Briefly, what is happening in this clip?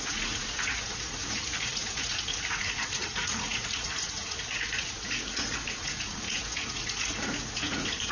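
Tempeh cubes deep-frying in hot oil in a wok: a steady sizzle with many sharp crackling pops as the fried pieces are lifted out with a wire strainer.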